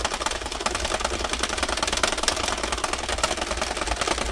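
Sentro 22 circular knitting machine being cranked steadily by hand: a fast, even run of plastic clicks as its needles ride round the cam track, driven by the replacement gear and handle. The machine is knitting under tension.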